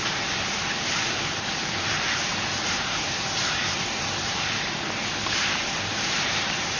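Paper towel pressed under a gloved hand and rubbed back and forth across a smooth floor, a steady scrubbing hiss that swells with each stroke, as the remains of a spill are wiped up after spraying with ethanol.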